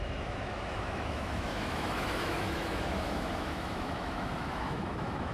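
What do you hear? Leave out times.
Boeing 737 Classic's CFM56 turbofan engines at takeoff thrust during the takeoff roll and liftoff: a loud, continuous jet rumble and roar that eases slightly as the aircraft moves away.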